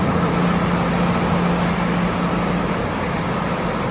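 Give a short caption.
A train running on the line.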